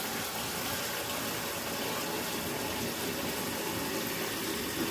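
Kitchen tap running steadily into the sink, an even rush of water.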